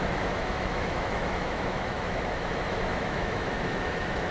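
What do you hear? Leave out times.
Steady rush of wind and whine of a Dynam Hawk Sky RC plane's electric motor and propeller in flight, picked up by the onboard camera's microphone. The sound holds level and unbroken throughout.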